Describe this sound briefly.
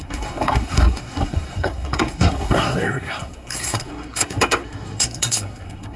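Hand wrench turning the nut on a sway bar end link.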